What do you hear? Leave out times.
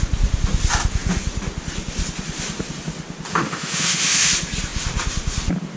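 Rubbing and scraping as a cut-out board is pressed and fitted over an ambulance rear-door window.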